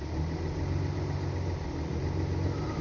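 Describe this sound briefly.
Mercedes-Benz Citaro city bus engine running as a low rumble.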